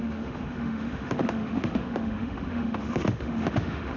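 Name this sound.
fireworks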